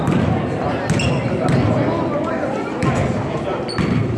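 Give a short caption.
Basketball bouncing repeatedly on a hardwood gym floor.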